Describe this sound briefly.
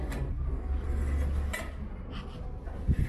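Dishes and cutlery clattering: irregular clinks and knocks of plates, pans and metal utensils being handled.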